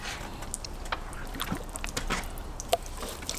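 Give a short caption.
A kitchen knife cutting and scraping through the skin and belly of a whole sturgeon on a wooden board: a run of short crunching scrapes and clicks.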